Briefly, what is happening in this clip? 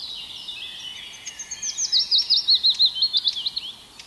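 Songbirds chirping and singing throughout.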